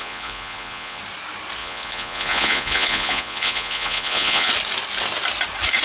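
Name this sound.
plastic bag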